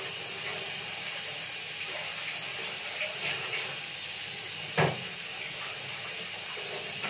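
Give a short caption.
Banana fritters frying in oil in a wok, a steady sizzle, with a few sharp knocks of kitchen utensils.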